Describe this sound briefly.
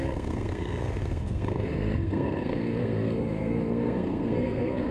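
Dirt bike engine running under riding load, the revs rising and falling over and over as the bike is ridden along a rough dirt trail.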